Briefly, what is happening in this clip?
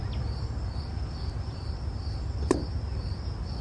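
A 9mm EDgun Leshiy 2 PCP air rifle firing.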